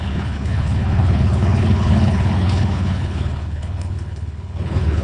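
A motor vehicle's engine running in the street: a low rumble that swells about a second in and fades near the end. Light snips of barber's scissors trimming a beard sound over it.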